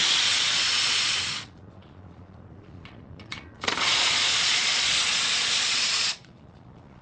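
Two loud hissing blasts of pressurized gas or spray, each about two seconds long, switching on and off sharply with a short pause between them.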